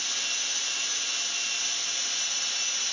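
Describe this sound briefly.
Cordless drill with a quarter-inch bit boring through a wooden rifle stock.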